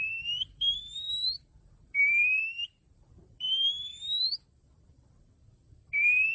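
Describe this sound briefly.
Oriental magpie-robin singing.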